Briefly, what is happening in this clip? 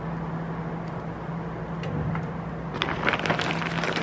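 Hands working a spoon of filling into bread rolls on a metal baking tray and scattering shredded cheese over them: a few short bursts of rustling and scraping over a steady low hum.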